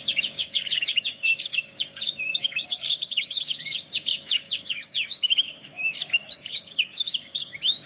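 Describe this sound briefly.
Two domestic canaries' songs mixed together, singing without pause in fast rolling trills and rapid chirps, over a faint steady hum.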